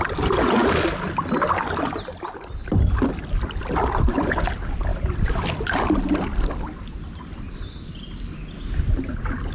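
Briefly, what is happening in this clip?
Kayak paddle strokes: the blade dipping and pulling through calm water in irregular swishes.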